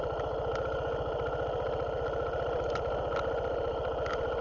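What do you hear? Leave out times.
Herald Classic motorcycle engine running at steady low revs down a steep rocky descent, with scattered clicks and rattles over the stones.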